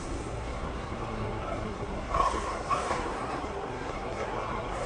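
Subway train running, heard from inside the car: a steady rumble, with a brief wheel squeal about two and a half seconds in and a sharp click just after.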